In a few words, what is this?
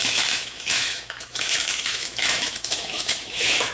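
paper rustling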